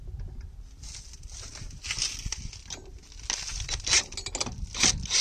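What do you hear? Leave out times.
Lug nuts being fitted onto a wheel spacer on a drum-brake hub.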